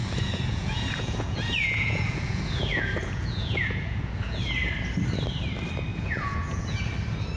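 An animal calling six times, about one call a second, each a high call that falls steeply in pitch, over a steady low background rumble.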